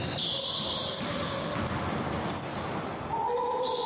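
Basketball play on a hardwood gym floor: sneakers squeaking in short high chirps and the ball bouncing, ringing in the large hall.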